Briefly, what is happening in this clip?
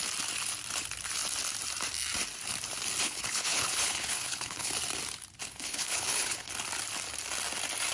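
Thin clear plastic wrapping crinkling and crackling as hands pull it off a plastic water bottle, with a couple of brief pauses.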